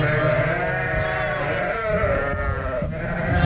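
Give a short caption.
A flock of ewes and lambs bleating loudly, many calls overlapping, as the ewes search for their lambs and the lambs call back.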